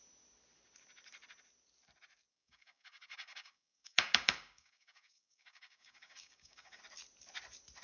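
Plastic wrap crinkling and rustling around a stainless steel cake ring as it is gripped and shaken on a wooden board to level the chocolate cheesecake filling inside. A quick cluster of sharp knocks comes about halfway through, the loudest thing heard.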